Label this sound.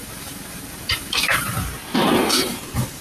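computer mouse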